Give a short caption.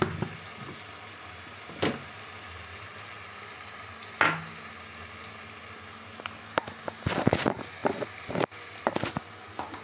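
Onion and tomato masala sizzling in a kadhai, with a wooden spatula stirring and scraping against the pan, giving irregular clicks and knocks over the steady sizzle.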